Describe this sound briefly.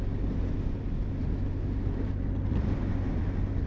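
Honda Crosstourer's V4 engine running steadily at cruising speed, with wind rushing over the microphone.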